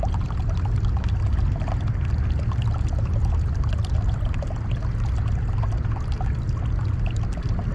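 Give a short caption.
Small waves lapping and trickling on a rocky lakeshore, over a steady low rumble.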